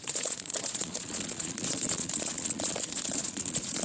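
A plastic bag wrapped around the recording tablet crinkling and rustling against its microphone as strong gusty wind blows it, a dense run of irregular crackles.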